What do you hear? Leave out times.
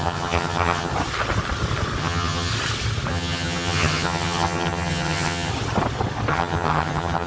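Wind buffeting the microphone on a motorboat under way, over the steady low drone of its Evinrude outboard engine and the rush of water past the hull.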